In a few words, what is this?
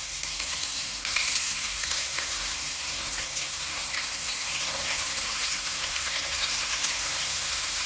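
frying vegetables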